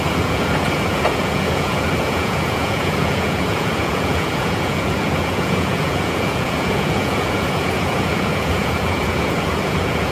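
Steady mechanical hum and hiss with a faint constant high tone, and one small click about one and a half seconds in.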